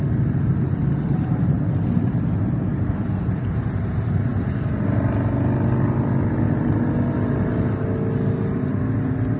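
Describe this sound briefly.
Steady low rumble of wind buffeting the microphone on an open boat on choppy water.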